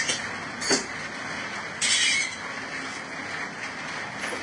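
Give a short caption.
Heavy rain making a steady loud hiss, with scattered knocks and clatters as the office window is being closed.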